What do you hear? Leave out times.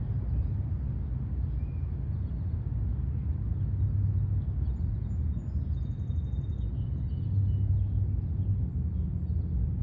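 Outdoor ambience: a steady low rumble with faint, short bird chirps scattered through it.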